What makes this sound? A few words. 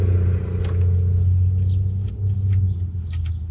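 vehicle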